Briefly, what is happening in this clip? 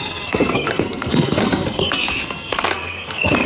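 Fireworks going off: a dense string of sharp bangs and crackles with some deeper booms, and many short falling whistles.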